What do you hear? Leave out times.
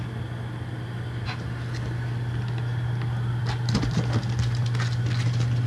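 Two small dogs play-wrestling.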